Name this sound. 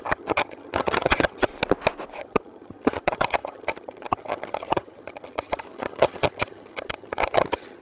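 handling noise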